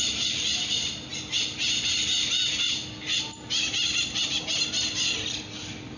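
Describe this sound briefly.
A group of common marmosets calling.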